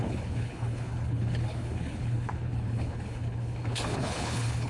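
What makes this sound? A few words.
boat engine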